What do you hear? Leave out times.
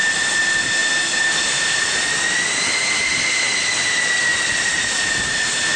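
F-14 Tomcat jet engines running on the deck with a loud, steady high turbine whine over a rushing roar.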